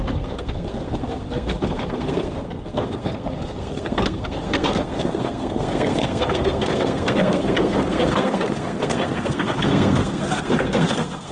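Gravel crunching and rattling under the tyres of a ride-on mower and a man's boots as he pushes the mower by hand, its engine not running because it won't start.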